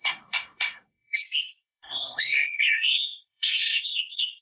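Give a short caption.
Male white-rumped shama (murai batu) singing a long run of varied phrases: fast trills, clear whistled and sliding notes, and harsh rattling notes, with short gaps between phrases.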